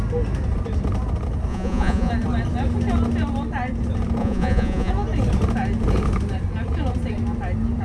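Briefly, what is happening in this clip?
Inside a moving double-decker bus: a steady low engine and road rumble as it drives along. Indistinct passenger chatter runs throughout.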